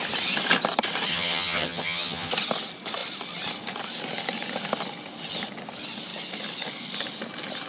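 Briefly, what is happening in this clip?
Homemade 1:10 scale RC rock crawler driving through snow: its motor and gears whirring with a rough, uneven mechanical noise and the tyres crunching through the snow.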